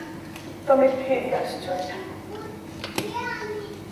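A woman speaking dramatic stage dialogue in Odia in two phrases, with a steady low hum underneath.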